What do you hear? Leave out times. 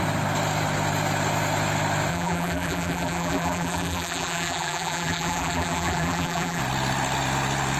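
Small two-seat piston helicopter running on the ground with its main rotor turning, engine and blades making a steady drone ahead of lift-off.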